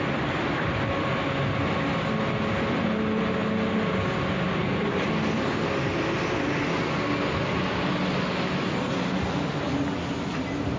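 Steady mechanical running noise from a CNC plasma cutting table's equipment at rest between cuts, with faint humming tones that come and go.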